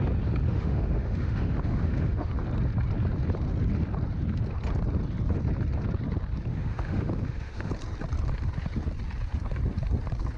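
Wind buffeting the action camera's microphone on a fast mountain-bike descent, over a steady rumble of tyres rolling on loose gravel and dirt. Frequent small knocks and rattles come from the bike jolting over stones.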